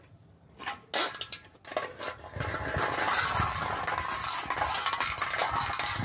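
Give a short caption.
A small metal can clattering and scraping across concrete as a puppy pushes and drags it.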